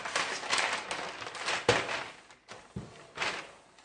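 Brown kraft paper crinkling and rustling as it is pressed and smoothed by hand into a wooden drawer, with a couple of soft knocks about halfway through.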